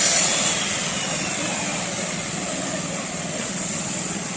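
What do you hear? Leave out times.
Compressed-air paint spray gun hissing as it sprays paint: two short trigger bursts.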